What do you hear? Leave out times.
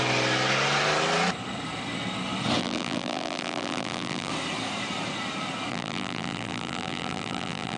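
1991 Chevy 1500 pickup's 350 V8 revving hard in repeated rising and falling surges while spinning donuts in grass, with long loud stretches of wide-open throttle and wheelspin.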